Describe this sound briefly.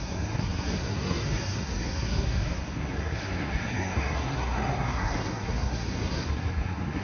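Container freight train's flat wagons rolling past on the rails.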